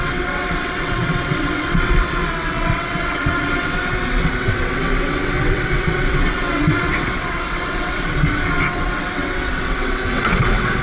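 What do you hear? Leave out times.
Go-kart motor heard from onboard while lapping a track: a steady drone whose pitch dips through the corners and climbs again on the straights, with a few brief knocks.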